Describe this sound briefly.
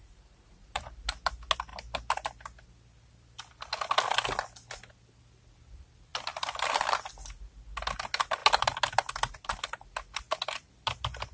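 Fingers tapping and pressing the keys of a laptop keyboard in quick runs of clicks broken by short pauses.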